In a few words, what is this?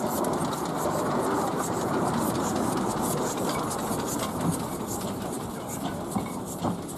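steam locomotive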